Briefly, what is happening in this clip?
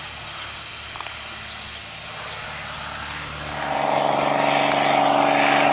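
Single-engine agricultural spray plane flying low overhead.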